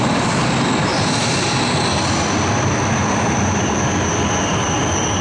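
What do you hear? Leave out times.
Yellow Stadtbahn light-rail trains running through an underground station.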